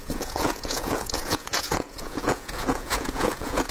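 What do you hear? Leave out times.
Shaved ice crunching close to the microphone, a dense run of irregular crunches as it is bitten and chewed and gloved fingers dig into the packed ice.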